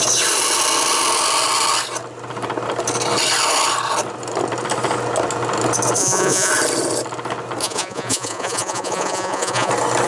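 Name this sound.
lathe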